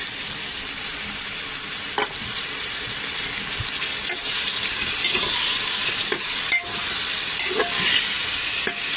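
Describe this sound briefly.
Tomatoes, potatoes and onion frying in hot oil in a pressure cooker, with a steady sizzle. A spatula stirs them, scraping and knocking against the pot in scattered sharp clicks.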